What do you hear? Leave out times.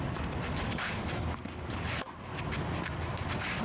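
Tennis racket hitting the ball during groundstroke practice, a few sharp strikes, with shoes scuffing and sliding on the court between them.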